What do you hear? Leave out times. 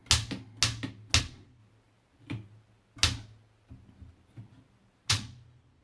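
1920s Oliver No.11 typewriter's mechanism clacking as it is worked by hand.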